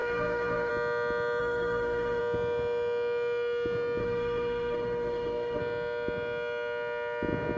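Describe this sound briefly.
Electromechanical 'Hurricane' siren with a rotating horn, running at full speed. It holds a steady, loud, multi-tone wail, and its level swells a little as the horn turns.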